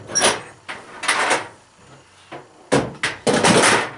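Handling noise from someone moving gear about: separate bursts of rustling and clatter, loudest near the end, where things are being dropped.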